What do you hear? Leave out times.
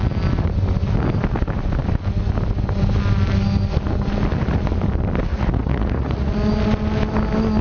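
Quadcopter drone's electric motors and propellers, heard from its onboard camera, whining steadily as it flies, the pitch of the upper tones wavering as the throttle shifts.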